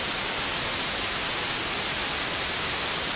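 Television static: a steady, fairly loud hiss of white noise from an untuned analog TV.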